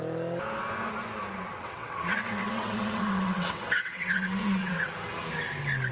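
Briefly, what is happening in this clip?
Rally cars at racing speed on a tarmac stage, their engines revving high and dropping over and over through gear changes and throttle lifts, with tyres squealing.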